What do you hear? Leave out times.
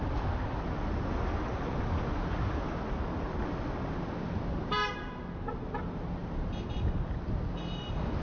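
City street traffic heard while riding, under a steady low rumble of wind on the microphone.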